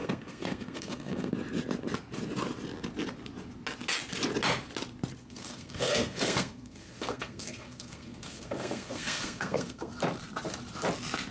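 Plastic packing straps being worked off a cardboard carton, scraping and rubbing against the cardboard, with hands sliding over the box. It comes as a run of short scratchy strokes, the loudest in the middle, then a longer rubbing hiss near the end.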